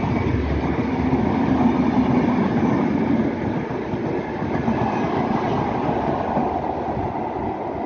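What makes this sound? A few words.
train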